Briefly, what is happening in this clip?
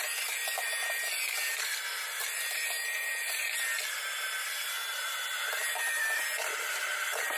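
iRobot Roomba J7+ robot vacuum running with a steady whir, rattling and clicking as it sweeps up scattered cereal and rice.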